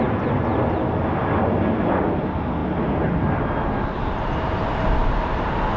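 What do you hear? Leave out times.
Boeing 737 twin-jet airliner's engines at takeoff thrust: a steady jet roar with a high engine whine as it rolls and climbs away.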